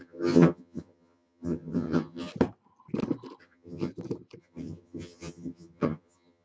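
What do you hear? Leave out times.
A cardboard shipping case being pulled open and handled, with the trading-card boxes inside slid out and stacked: a run of irregular cardboard scrapes, rustles and knocks.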